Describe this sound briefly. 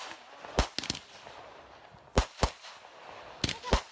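Aerial fireworks going off: about ten sharp, loud bangs at irregular intervals, many of them in quick pairs.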